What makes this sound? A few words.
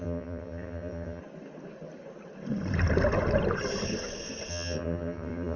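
scuba regulator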